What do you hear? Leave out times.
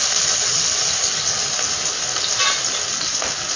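Chopped onions sizzling in hot oil in a kadhai: a steady frying hiss that eases slowly.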